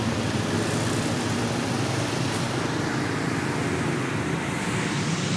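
Steady running noise heard from the rear passenger bench of a songthaew, a covered pickup-truck taxi: the engine's low drone mixed with road and wind noise through the open side windows.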